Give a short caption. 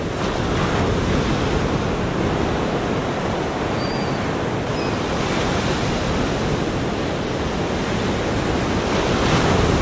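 Ocean surf.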